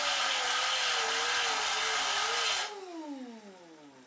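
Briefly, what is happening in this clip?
Electric angle grinder cutting steel, its whine sagging and wavering as the disc bites.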